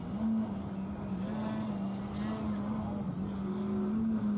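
A radio-controlled aerobatic airplane's propeller runs at a steady pitch while the plane hangs nose-up in a hover. The pitch lifts briefly with throttle bursts about half a second in and again near the end.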